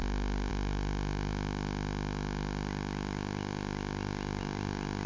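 Steady electrical hum with a faint hiss, the background noise of the film's soundtrack; nothing else stands out.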